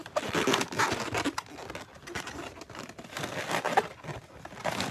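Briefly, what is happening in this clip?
Inflated latex twisting balloons being twisted and handled, rubbing and squeaking against each other and the fingers in irregular bursts.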